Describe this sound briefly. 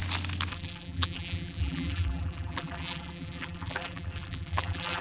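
Dill stems snapping and tearing as they are picked by hand, with light crunching of sandy soil underfoot.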